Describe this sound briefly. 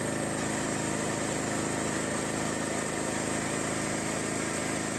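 Huter petrol generator's engine running steadily and loudly at close range. It is fully warmed up after about three-quarters of an hour of continuous running.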